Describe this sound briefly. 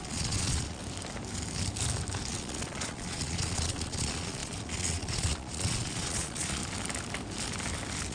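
Close-miked scratching and light tapping on a rhinestone-studded face mask: a steady, faint scratchy rustle broken by many small clicks.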